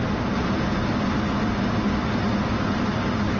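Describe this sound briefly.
Steady jet noise inside a fighter aircraft's cockpit: an even rushing of engine and airflow with a low hum underneath.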